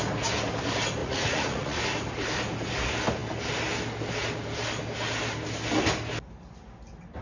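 Udon noodle-making machine running: a rhythmic mechanical clatter, a little over two beats a second, over a steady motor hum, cutting off suddenly about six seconds in. A short knock follows near the end.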